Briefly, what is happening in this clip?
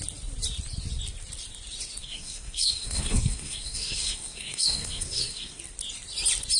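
A mixed flock of songbirds and doves feeding on scattered grain on the ground. Many short, high, down-slurred chirps are heard, mixed with the flutter of wings as birds hop, take off and land.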